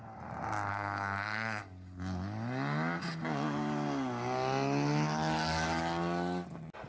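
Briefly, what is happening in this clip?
A rally car's engine revving hard under full throttle, climbing in pitch and dropping sharply at each upshift as it accelerates through the gears.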